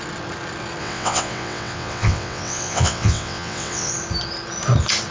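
Computer mouse clicks, about eight scattered short clicks, some in quick pairs, over a faint steady hum, as items are picked from a menu on screen.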